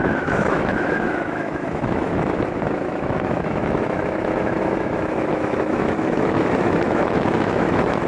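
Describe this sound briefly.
Rental go-kart's small engine running at speed, its pitch rising and falling as the driver comes on and off the throttle through the corners, heard from the kart itself under a heavy rush of wind and road noise.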